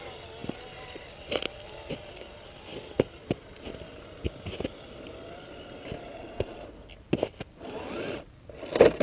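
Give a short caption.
Gmade Sawback RC scale crawler's 27-turn brushed electric motor and gear drivetrain whining in bursts as the throttle is worked, the pitch rising and falling with speed and pausing between bursts. Tires scrape over snow and rock.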